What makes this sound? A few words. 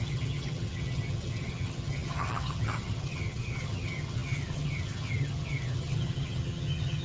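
bird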